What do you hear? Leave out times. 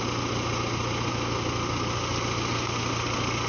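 Crown MCH PJ-2000 Star combine harvester running steadily in place, a continuous engine hum with no change in speed.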